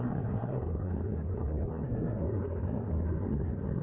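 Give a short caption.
Heavy wind buffeting on the microphone of a motorcycle at steady cruising speed, with the Suzuki GSX-R750's inline-four engine humming at a steady pitch beneath it.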